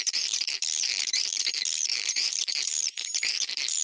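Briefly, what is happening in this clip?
Recorded edible-nest swiftlet calls played back as a swiftlet-house lure sound, the 'tarik' attract call mixed with the 'inap' roosting call: dense, unbroken high twittering and chirping with many quick clicks among the calls.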